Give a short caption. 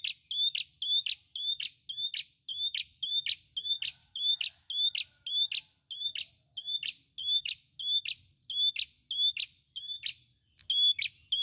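Caged tailorbird (prenjak) calling with sharp, high repeated notes.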